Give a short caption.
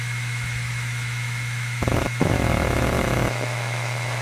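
HGST Deskstar NAS HDN724040ALE640, a five-platter 7200 rpm hard drive, spinning with a steady hum and a thin high whine.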